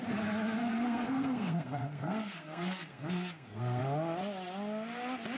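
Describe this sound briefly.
Off-road rally buggies at full throttle on a dirt stage: engines revving hard and rising and falling in pitch with gear changes and throttle lifts.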